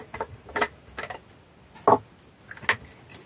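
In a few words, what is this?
thermos pouring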